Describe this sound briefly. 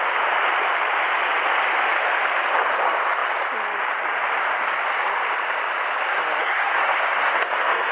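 Sea waves washing and foaming over rocks at the water's edge: a steady rushing wash with no break.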